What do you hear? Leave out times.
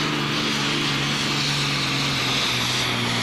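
Ford superstock pulling tractor's turbocharged diesel engine running flat out under the load of the sledge. Its pitch sinks slowly as the tractor is slowed down the track.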